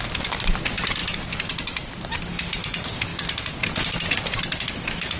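Hand-operated cable come-along being ratcheted under load: about eight short runs of quick pawl clicks, one run for each stroke of the handle, as the cable is winched in.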